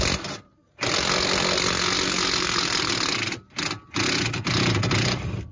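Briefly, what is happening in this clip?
Impact wrench running in three long bursts with short breaks between them, undoing bolts while the rear axle assembly is taken apart. A few quieter knocks follow before it falls quiet.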